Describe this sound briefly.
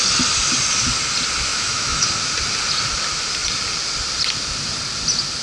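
Footsteps on a hiking trail.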